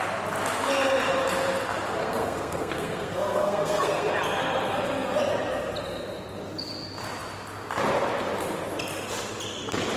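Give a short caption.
Table tennis ball being struck back and forth, short sharp clicks off the paddles and table in rallies, with people's voices in the background.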